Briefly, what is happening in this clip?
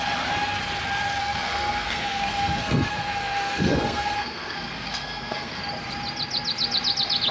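Gondola lift running: a steady mechanical whine over a rushing hum from the cable and its machinery.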